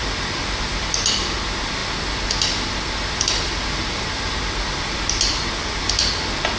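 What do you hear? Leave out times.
Computer mouse button clicking faintly: about a dozen short, sharp clicks at irregular spacing, some in quick pairs.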